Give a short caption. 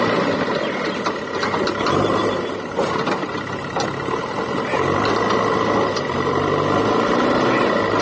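JCB 3DX backhoe loader's four-cylinder diesel engine working under load, its pitch rising and falling as the front loader bucket pushes and lifts soil.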